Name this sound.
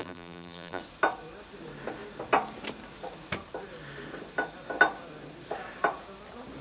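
engine levers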